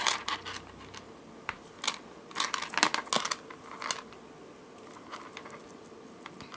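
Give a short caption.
Scattered light clicks and rustles of a strung bead necklace and its thread being handled while knots are tied.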